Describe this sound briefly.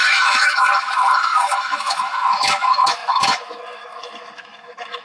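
A ball spun around a small tabletop roulette wheel, rolling and rattling loudly in the track.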